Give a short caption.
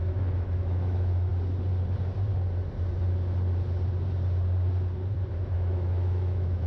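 Pilot boat under way: its engines running with a steady low drone, over a haze of water and wind noise against the hull.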